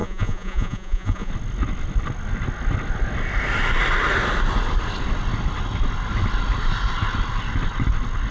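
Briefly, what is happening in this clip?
Steady low rumble of road and wind noise picked up by a bicycle-mounted action camera on a road climb, with a faint steady high whine.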